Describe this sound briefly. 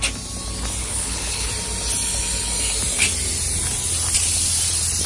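Steady loud hiss with a low hum underneath and a few sharp clicks.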